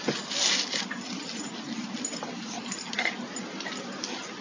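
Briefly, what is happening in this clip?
Rottweiler taking food from a hand at close range: scattered small clicks and mouth noises.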